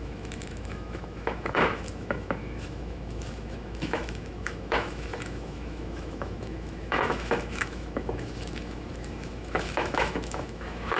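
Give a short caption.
Dried, crunchy top crust of homemade iceberg slime (foaming hand soap slime) crackling and crunching as fingers poke into it and break it apart in a bowl.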